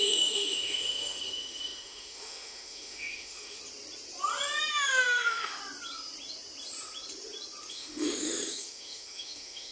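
An animal's single drawn-out call about halfway through, rising and then falling in pitch. A short burst of noise comes at the very start.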